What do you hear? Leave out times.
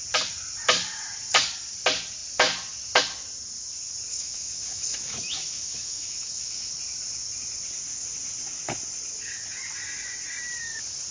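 A steady high-pitched insect chorus.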